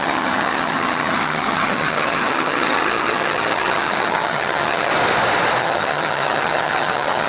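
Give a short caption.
Schoolhouse Falls, a waterfall pouring steadily over a rock ledge into a shallow pool, heard up close from beside the falling water.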